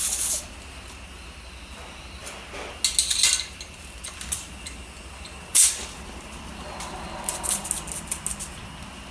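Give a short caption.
Compressed air hissing through a tyre inflator gauge at the valve of a Michelin XWX 185/70 VR15 tyre as its pressure is adjusted, in long stretches broken by sharp clicks.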